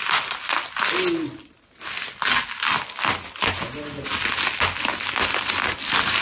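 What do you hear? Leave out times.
Plastic bubble wrap crinkling and crackling as it is pulled and torn off a flat-packed cardboard box.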